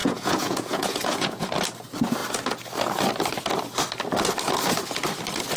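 Crinkling and rustling close to the microphone, with many irregular sharp crackles and taps.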